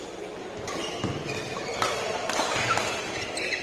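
Badminton rally in a sports hall: rackets strike the shuttlecock several times, with shoes squeaking on the court mat between the hits.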